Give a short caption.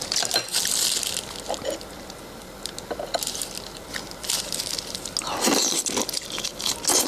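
Large raw shrimp shell being cracked and peeled apart by gloved hands close to a clip-on microphone: wet crackling, clicking and squelching in bursts with short lulls.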